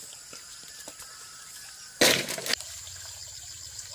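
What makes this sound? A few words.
bamboo pole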